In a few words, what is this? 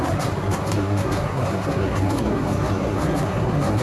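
scissors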